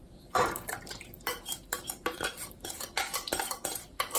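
Wooden spoon scraping and knocking against a glass mixing bowl and a stainless steel pot as thick chili seasoning sauce is scraped out onto chicken pieces: a run of irregular clinks and scrapes, the first about half a second in.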